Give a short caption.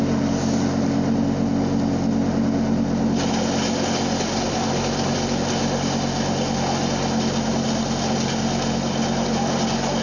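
Vohl VL-350 loader-mounted snow blower and its 350 hp John Deere engine running hard.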